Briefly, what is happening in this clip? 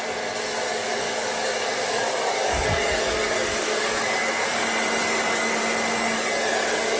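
Hand-held hair dryer on a cool, low setting, blowing steadily with a faint whine, its hiss changing a little as it is moved about.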